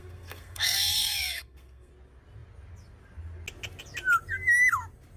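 Black-naped oriole of the Sumbawa race calling: a loud, harsh squawk about half a second in, lasting under a second, then near the end a short clear whistle that rises and then falls.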